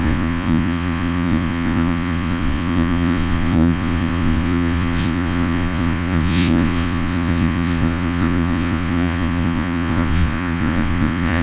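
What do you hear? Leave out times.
Electric train running along the line, heard from inside the driver's cab: a steady running noise with a low steady hum and a few short knocks.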